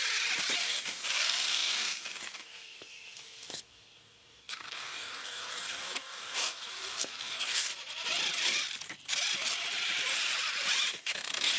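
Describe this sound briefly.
HobbyKing Basher Nitro Circus 1/8-scale 4WD RC monster truck driving over rock and cobblestone: bursts of motor and drivetrain whine rising and falling with the throttle, with tyres scrabbling on stone, broken by several short pauses.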